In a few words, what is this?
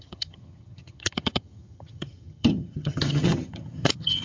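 handling noise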